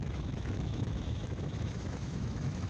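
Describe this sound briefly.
Wind buffeting the microphone of a phone held at the window of a moving car, a loud steady rushing over the car's road noise.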